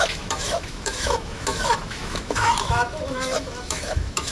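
A metal ladle stirring a pan of boiling meat stew, scraping and clinking against the pan several times a second, over the simmer of the liquid.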